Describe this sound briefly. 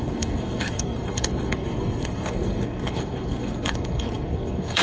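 Hands working 2-inch nylon webbing of a dive harness through the slots of a metal backplate with needle-nose pliers: soft rustling and scattered light clicks.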